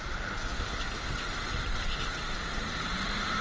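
A pickup truck's engine running at a distance as it drives along the trail, its pitch rising slightly near the end, under gusts of wind on the microphone.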